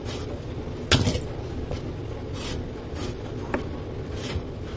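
Kitchen knife cutting into raw chicken wings on a wooden cutting board: faint, irregular short cuts and taps of the blade on the board, the loudest about a second in.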